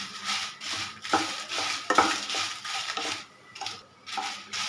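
Dried red chillies, coriander seeds and cumin being stirred and tossed while frying in a shallow nonstick pan, an irregular scraping rustle with a couple of sharp knocks against the pan.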